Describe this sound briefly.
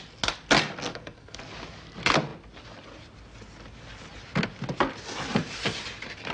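A cardboard box being opened and unpacked: a quick run of rips, crinkles and knocks from the cardboard.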